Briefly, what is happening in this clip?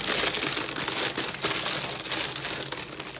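Clear plastic packaging, a thin plastic bag and a blister pack, crinkling and crackling as hands handle it and pull the pack out.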